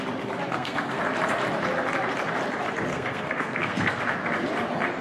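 Audience applauding: many people clapping, building up over the first second and then keeping on steadily.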